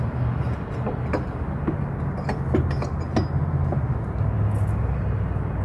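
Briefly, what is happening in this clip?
Steady low engine drone.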